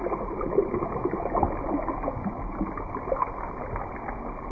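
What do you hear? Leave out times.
Water poured in a steady stream from a jug into a hot pan of browned oxtails, splashing onto the meat and pan juices with irregular small crackles. It sounds dull and muffled, with no high end.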